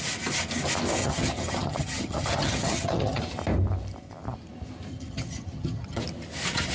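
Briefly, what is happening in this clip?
A straight edge scraping back and forth across wet cement plaster on a ceiling as the plaster is levelled, a continuous rough rubbing made of many short strokes.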